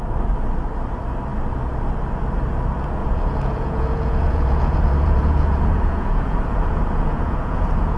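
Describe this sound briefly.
Steady road and engine noise of a car cruising at freeway speed, picked up by a dashcam inside the cabin.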